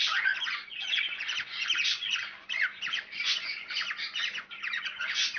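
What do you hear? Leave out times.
Cockatiels chattering and squawking without pause, a dense run of short, rising and falling calls: the breeding-stimulation calling played to pet cockatiels to encourage them to mate.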